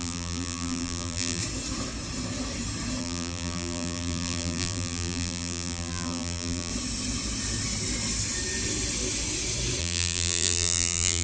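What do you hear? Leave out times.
A Diamond Fireworks colour smoke device burning, giving off a steady hiss as it pours out smoke.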